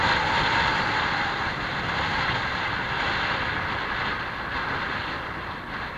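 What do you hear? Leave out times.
Honda PCX scooter on the move.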